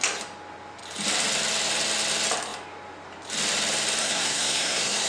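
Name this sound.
sewing machine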